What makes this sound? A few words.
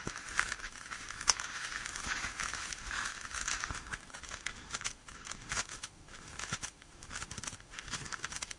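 artificial plant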